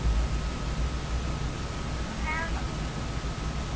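A steady low hum of room and recording noise with a thin constant tone. About two and a half seconds in comes a brief, faint, high-pitched call.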